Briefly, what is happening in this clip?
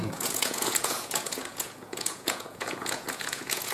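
Clear plastic packaging crinkling and rustling as it is handled and opened.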